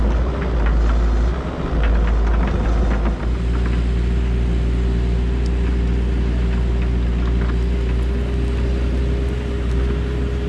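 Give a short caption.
Bobcat 435 compact excavator running steadily.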